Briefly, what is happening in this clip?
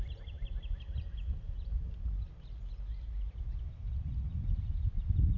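Wind buffeting the microphone in uneven low gusts.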